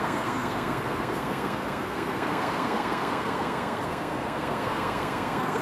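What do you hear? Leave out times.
Steady city street traffic noise, an even wash of vehicle sound.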